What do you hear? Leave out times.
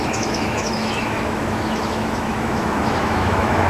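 Federal Signal STL-10 siren coasting down minutes after its blast, its rotor still turning slowly and giving only a faint low hum.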